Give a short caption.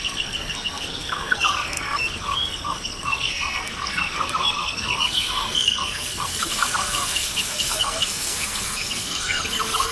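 Rainforest ambience: many birds calling and chirping over a steady background hiss.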